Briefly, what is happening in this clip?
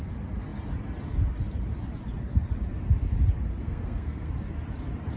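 Outdoor ambience: a low rumble of wind on the microphone.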